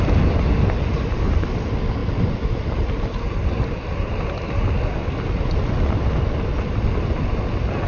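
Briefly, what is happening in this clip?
Wind buffeting an action camera's microphone while riding a bicycle, with road noise.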